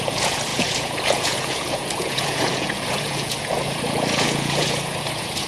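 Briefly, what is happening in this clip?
Evening riverside ambience in the forest.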